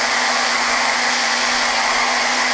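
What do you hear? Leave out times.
Okuma GENOS M560-V vertical machining center hard-milling S7 tool steel at 56 Rc: the spindle runs with a steady hum and an overtone under a loud, constant hiss as a small end mill takes light zero-stock finishing passes.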